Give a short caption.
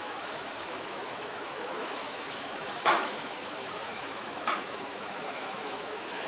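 Steady, shrill insect chorus with one unbroken high tone, a few brief sharp sounds breaking in.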